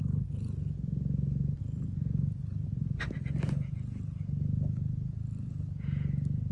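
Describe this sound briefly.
A mother cat purring steadily close up.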